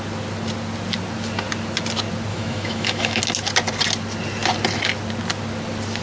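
Plastic-sleeved sticker cards clicking and rustling as they are handled and pulled out of a small metal tin, with a quick run of sharp taps about two and a half to three and a half seconds in.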